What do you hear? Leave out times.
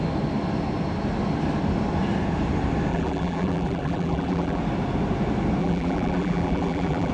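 Stockholm Metro C6 subway car running, heard from inside the passenger cabin.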